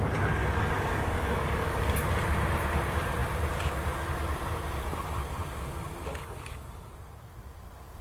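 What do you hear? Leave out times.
Diesel shunting locomotive of the DB V 60 type passing by on the track.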